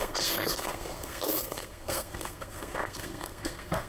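A person biting into and chewing a ripe star fruit (carambola), with a few sharper bites standing out among the chewing.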